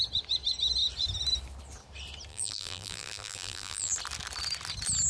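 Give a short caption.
Birds chirping and trilling in spells at a high, steady pitch, with many sharp clicks in between.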